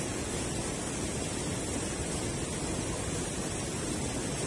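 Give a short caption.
Steady rush of river water pouring over a concrete weir.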